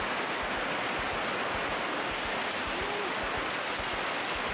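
Heavy rain falling steadily on a fabric awning. Near the end, rainwater pooled on the awning spills off its edge in a pouring stream as the awning is pushed up.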